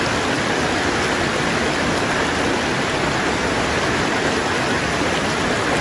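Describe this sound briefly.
Steady rush of a fast-flowing mountain trout stream.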